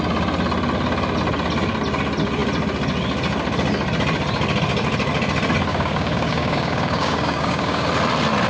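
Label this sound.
tractor engine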